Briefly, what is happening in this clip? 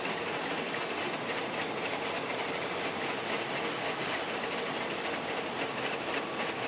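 Vertical milling machine running steadily as a dovetail cutter mills a slot in a fluoroplastic (PTFE) block: an even mechanical hum and rattle from the spindle drive.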